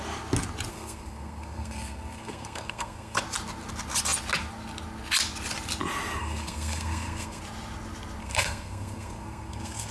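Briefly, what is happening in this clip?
Plastic opening picks clicking and scraping against the edge of an Essential Phone PH-1 as they are worked around the frame to cut the screen adhesive. Irregular sharp clicks.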